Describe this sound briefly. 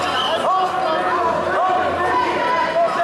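Many voices talking and calling out at once, an overlapping crowd chatter with no single clear speaker, echoing in a large sports hall.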